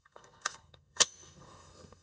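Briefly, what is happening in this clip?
A few light clicks and knocks.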